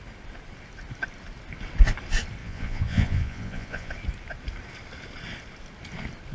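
Shimano Symetre 1000 spinning reel being cranked to retrieve line, with light scattered ticks from the reel and one sharp click about two seconds in. Low wind and handling rumble on the microphone underneath.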